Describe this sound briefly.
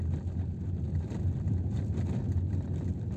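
Car cabin noise while driving slowly, a steady low engine and road rumble.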